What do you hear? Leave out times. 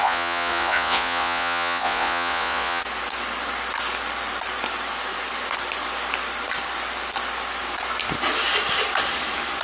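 Thick blue glue-based slime being poked and pressed with fingers.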